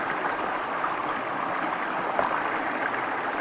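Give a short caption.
Shallow rocky stream trickling and gurgling over stones. It runs steadily.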